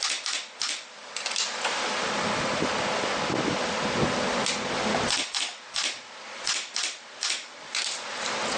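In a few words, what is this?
wood slats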